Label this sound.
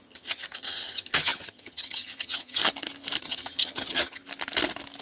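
card pack wrapper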